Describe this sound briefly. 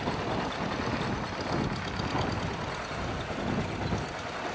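Farmall Super C tractor's four-cylinder engine running steadily under load while it drags loose dirt.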